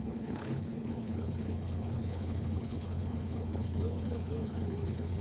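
Inside the cabin of a NefAZ 5299 city bus under way: the steady drone of its Cummins ISBe diesel engine, with road noise.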